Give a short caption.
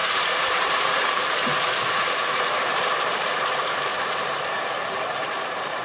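Blended chili pepper hitting hot oil and fried onions in a stainless pot.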